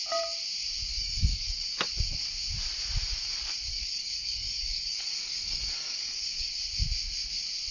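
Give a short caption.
Steady high-pitched buzz of cicadas in summer woodland, with scattered sharp clicks and knocks of things being handled on a table.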